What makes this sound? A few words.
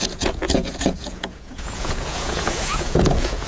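chisel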